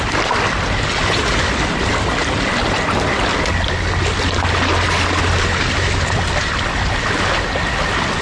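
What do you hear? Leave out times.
Small waves lapping and splashing against a rocky shoreline, with wind on the microphone and a low steady hum underneath.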